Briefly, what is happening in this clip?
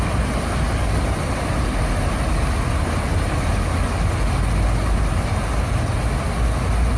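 Shallow stream water running and splashing over flat stones in a steady rush.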